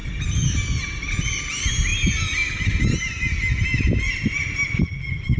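Many gulls screeching at once from the rooftops, a dense chorus of overlapping high calls that is thickest in the middle. A low rumble and a few knocks sit underneath.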